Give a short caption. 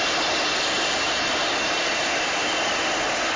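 General Electric J79 turbojets of RF-4E Phantoms running on the ground: a loud, steady jet rush with a thin high whine.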